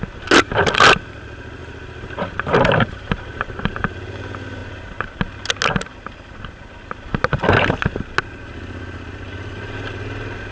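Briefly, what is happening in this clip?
Yamaha Super Ténéré parallel-twin motorcycle engine running at low speed off-road.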